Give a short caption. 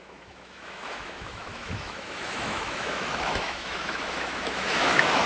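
Rushing wind and water noise, fading in from silence and growing steadily louder.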